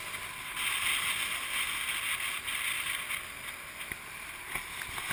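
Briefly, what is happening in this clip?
Riding pillion on a motorbike taxi in city traffic: steady rush of wind and road noise over the motorcycle.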